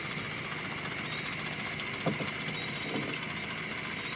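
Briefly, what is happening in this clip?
Small boat engine idling steadily.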